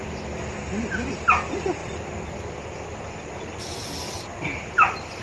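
A dog trapped down a hole whimpering: short cries that fall in pitch, one about one and a half seconds in and two close together near the end, with a brief rustling burst in between.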